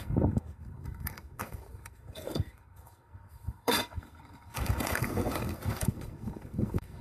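Bags and luggage being handled in a car boot: scattered knocks and clicks, a sharp knock about three and a half seconds in, then the rustle of a woven plastic shopping bag being pulled out.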